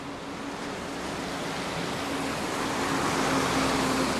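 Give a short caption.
Steady hiss of rain on a wet city street.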